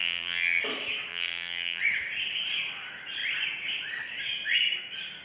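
A flock of cockatiels calling over one another: a continuous din of many short, overlapping chirps and calls.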